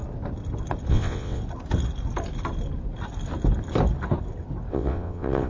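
Scattered knocks and light clinks of fishing gear being handled and of footsteps on a boat deck. The sharpest knock comes about three and a half seconds in.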